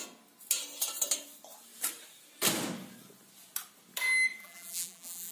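Clinks and knocks of a plate being set on a convection microwave's metal rack, a thud of the microwave door shutting partway through, then a single short keypad beep.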